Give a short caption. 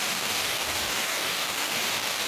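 Shallow stream running over stones and a low sandbag barrier: a steady rush of water.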